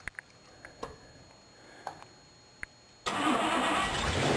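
A few light clicks and knocks, then, near the end, the 1953 Cadillac 331 V8 suddenly fires up and runs loud through its tube headers.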